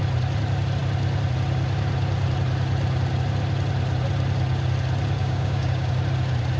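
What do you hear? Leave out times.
Honda motorcycle engine idling steadily, heard up close from the bike itself.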